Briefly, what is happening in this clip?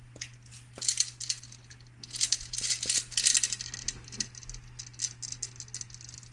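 Hamburger patties sizzling and crackling in hot oil in a frying pan, a dense steady hiss.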